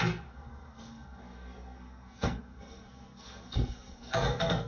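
Bathroom vanity cabinet door being opened and shut while towels are put away: several sharp wooden clunks, the loudest a short rattling clatter about four and a half seconds in.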